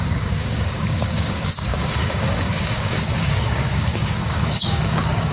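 Baby macaque giving three short, very high-pitched squeals, each falling in pitch, about a second and a half apart, over a steady low background rumble.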